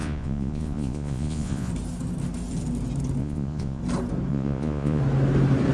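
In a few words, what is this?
shopping cart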